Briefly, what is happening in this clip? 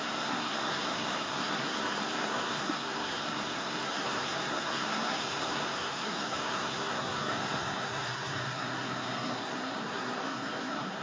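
Small PMMA (acrylic) and gaseous-oxygen hybrid rocket engine firing on 12 liters per minute of oxygen.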